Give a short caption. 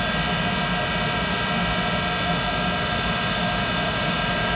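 Monarch 10EE lathe running with its spindle and four-jaw chuck turning, a steady whine of many tones over a low hum. The machine runs pretty noisy, which the owner thinks comes from a bad bearing somewhere in it.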